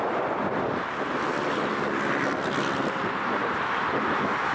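Steady roar of jet engine noise across the airfield, with wind buffeting the microphone.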